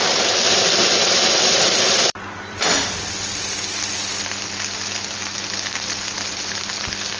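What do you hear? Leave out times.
Cubed lamb frying with lemon pieces in tail fat in a pan, a loud steady sizzle.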